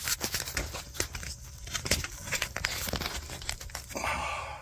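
Handling noise as a camera is set down and repositioned: fingers rubbing and bumping against it, a steady rustle broken by many small clicks and knocks. The rustle thickens briefly near the end.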